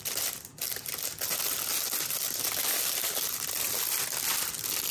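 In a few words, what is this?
plastic bag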